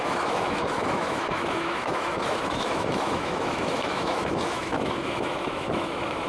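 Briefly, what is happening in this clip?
Skateboard wheels rolling along a concrete sidewalk: a continuous rolling rumble with sharp clicks as the wheels cross the joints in the pavement.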